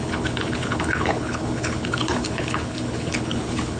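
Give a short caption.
A dog eating dry kibble.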